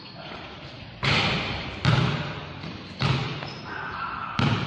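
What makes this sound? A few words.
basketball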